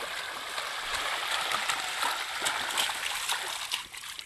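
Water splashing and streaming as a bamboo-framed cloth scoop net is pushed through shallow flooded-field water and lifted, the water pouring off its edge. The rush of water swells about a second in and dies away near the end.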